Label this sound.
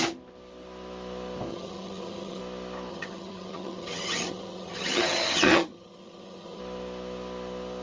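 cordless drill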